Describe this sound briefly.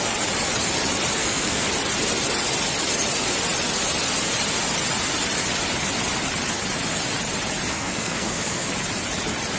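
A flooded river in spate rushing past, a loud, steady hiss and rumble of fast, churning muddy water.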